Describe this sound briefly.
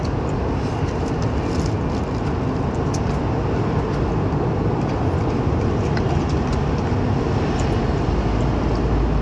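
Steady city street traffic noise.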